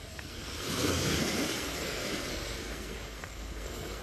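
Small waves breaking and washing onto a shingle beach: a steady rushing that swells about a second in, with a low rumble of wind on the microphone.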